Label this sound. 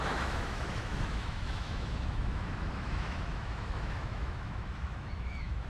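ocean waves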